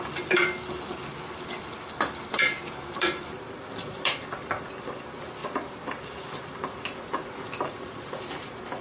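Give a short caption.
Metal slotted spatula clinking and scraping against a stainless-steel pot as simmering beef broth is stirred.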